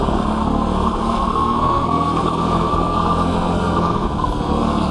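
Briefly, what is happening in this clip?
Indoor go-kart running flat out.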